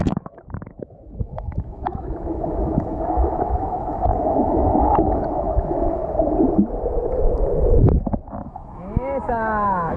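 A splash as a swimmer goes into seawater, then the muffled rushing of water heard with the microphone submerged. About seven and a half seconds in there is another splash as it comes back up, and a voice starts near the end.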